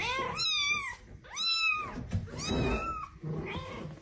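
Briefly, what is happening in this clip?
Newborn kittens mewing: about five high, thin mews that each rise and fall in pitch.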